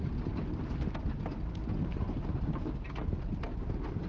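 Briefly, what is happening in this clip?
Massey Ferguson 711 potato harvester running behind a Massey Ferguson 35X tractor: a steady low rumble of machinery, with constant irregular rattling and clatter of the harvester's moving parts, soil and stones.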